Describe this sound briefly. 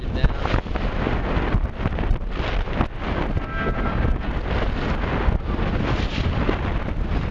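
Strong wind buffeting the microphone in a steady rush with gusts, over choppy open water.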